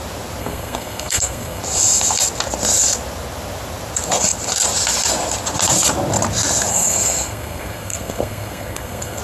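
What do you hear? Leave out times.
A square sheet of origami paper being folded and creased by hand on a tabletop.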